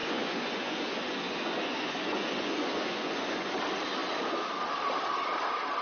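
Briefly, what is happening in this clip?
Steam-hauled train running past on the rails, a loud steady rumble and rattle of wheels and coaches.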